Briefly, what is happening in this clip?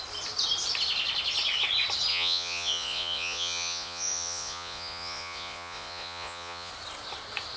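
Wild songbirds singing and calling in overlapping bursts of high, rapid phrases over steady background noise, with a faint low repeated call underneath at times.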